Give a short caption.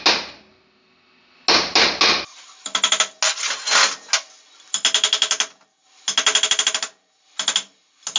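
Small hand hammer tapping a carbide chisel into a cylinder head in quick runs of light metallic strikes with short pauses between: a crack being chiselled open into a groove to prepare it for TIG welding.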